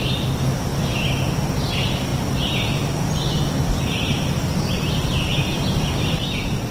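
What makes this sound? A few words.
animal calls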